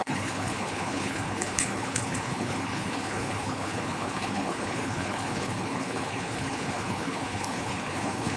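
Steady mechanical whir like a fan running, with a low hum under it and a couple of faint clicks about one and a half seconds in.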